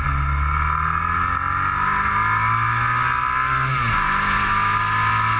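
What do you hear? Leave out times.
A vehicle engine idling steadily.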